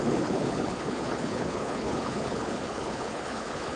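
Steady rushing of wind and water aboard a sailboat under way.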